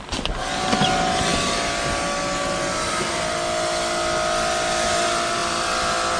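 A motor's steady hum with several held tones over a soft hiss, starting about half a second in.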